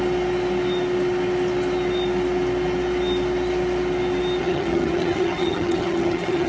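Steady background hum with one constant mid-pitched tone, unchanging throughout; no speech.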